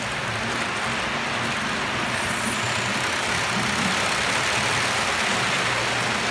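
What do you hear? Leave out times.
HO-scale model train running on its track: a steady rolling rumble and motor hum.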